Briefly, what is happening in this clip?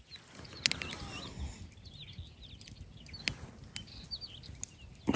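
Flock of sheep bleating faintly.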